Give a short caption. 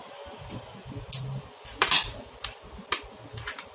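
Small magnetic balls clicking as they are snapped apart and back together by hand: about a dozen sharp, irregular clicks.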